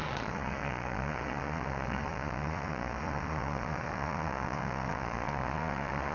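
Passenger train's coaches rolling by and away on the rails: a steady noise of wheels on track.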